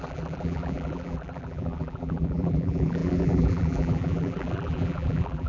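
Wind buffeting the camera microphone: an uneven, low rumbling that gets louder about halfway through.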